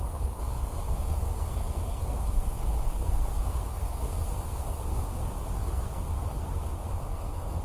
布袋濕地生態園區, Budai Township, Chiayi County - Wetland area
Wetland area, Bird sounds, Wind, Traffic sound
SoundDevice MixPre 6 +RODE NT-SF1 Bin+LR
嘉義縣, 臺灣省, Taiwan